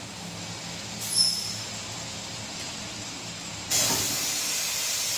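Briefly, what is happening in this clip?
Snack seasoning line running: a stainless-steel octagonal flavouring drum turning with snack pellets tumbling inside.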